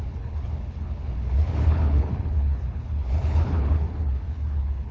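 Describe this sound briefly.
1981 Cadillac Fleetwood Brougham's throttle-body-injected engine running after a fuel filter change, revved with the accelerator pedal in a few swells.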